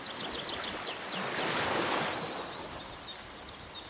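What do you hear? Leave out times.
Steady rush of a stream running over rocks, swelling louder now and then, with occasional knocks and rustles of food being handled.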